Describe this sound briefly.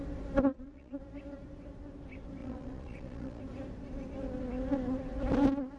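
Honeybees buzzing in a steady, wavering hum over an open hive of a populous colony. A few short knocks break in as wooden frames are pried loose with a hive tool and lifted out.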